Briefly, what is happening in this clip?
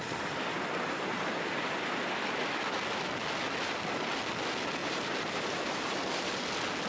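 Steady rushing hiss of wind and a zipline trolley running along the steel cable during a fast ride.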